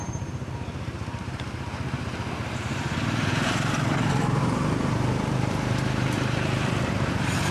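An engine running with a steady low, pulsing rumble that grows louder about three seconds in.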